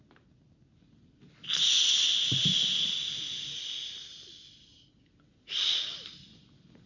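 A person hissing hard through bared teeth, writhing in agony: one long hiss about one and a half seconds in with a brief voiced growl in it, fading over about three seconds, then a second short, sharp hiss about five and a half seconds in.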